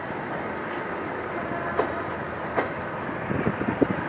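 Passenger coaches rolling past as the train arrives at a station, steel wheels on rail with a steady rumble. Single clacks come at about two seconds in and again a little later, then a quick run of clacks near the end as wheels cross rail joints.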